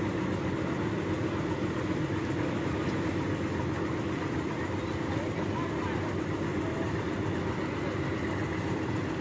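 Diesel engine of a Someca combine harvester running steadily with a deep, even rumble.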